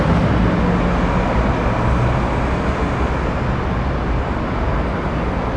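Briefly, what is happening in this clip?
City road traffic.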